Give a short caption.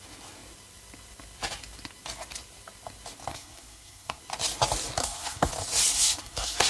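Paper handling: a few soft taps.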